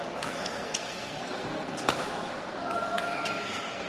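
Badminton rackets striking a shuttlecock in a fast doubles rally: a run of sharp hits, roughly one a second, with a few short squeaks between them.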